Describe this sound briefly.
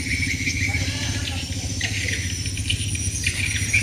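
Insects trilling in fast, even pulses.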